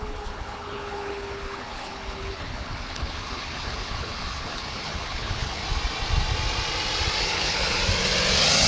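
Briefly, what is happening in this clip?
A large RC airplane's DLE-55 two-stroke petrol engine and propeller in flight.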